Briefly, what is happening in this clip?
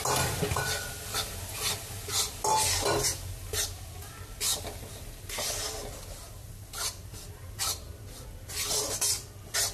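Ragi (finger millet) flour being roasted in hot fat in a metal kadai for halwa.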